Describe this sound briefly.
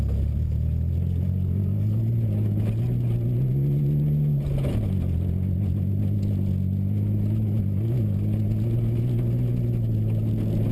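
Off-road prerunner truck's engine pulling hard, heard from inside the cab. The engine note climbs in pitch.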